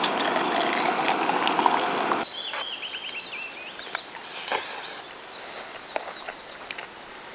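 A steady hissing rush cuts off abruptly about two and a half seconds in. Quieter outdoor sound follows, with a quick run of short, falling chirps just after the cut and a few light clicks.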